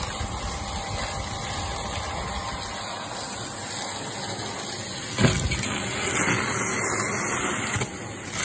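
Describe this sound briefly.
Shark DuoClean upright vacuum cleaner running steadily, its wand sucking debris out through the collar of a Hetty vacuum bag, with occasional sharp clicks as bits rattle up the wand.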